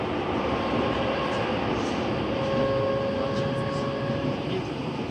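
Running noise of a Nagoya Municipal Subway N3000 series train heard inside the passenger car: a steady rumble of wheels on rail. About halfway through, a faint steady tone joins it and fades again near the end.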